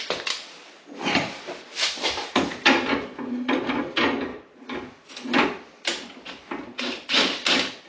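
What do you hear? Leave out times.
Irregular sharp knocks and metallic scraping of a tool worked against the spring-preload adjuster ring of a Polaris Ranger 1000's front coilover shock, turned without a proper hook wrench.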